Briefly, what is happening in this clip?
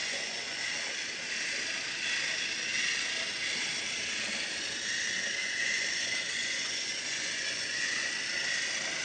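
A steady hiss of background noise.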